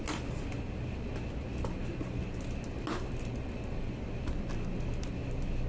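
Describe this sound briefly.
Scissors snipping at a tape-wrapped parcel.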